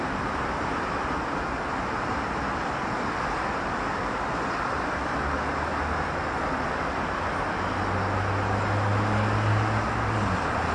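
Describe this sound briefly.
Steady city street traffic: a continuous wash of passing cars' tyres and engines.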